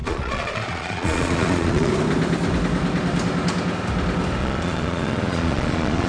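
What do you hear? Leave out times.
Riding lawn mower engine being started.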